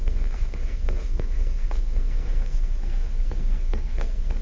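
Stylus writing on a tablet: the hard tip taps and scratches in quick, irregular little clicks as words are handwritten.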